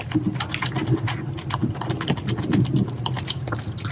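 Close-miked eating sounds: a quick, irregular run of small sharp clicks from chewing and from wooden chopsticks tapping the plastic noodle bowl and a small ceramic bowl, over a faint low hum.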